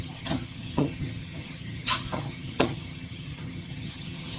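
A few light clicks and taps of handling at a sewing machine, over a faint steady low hum.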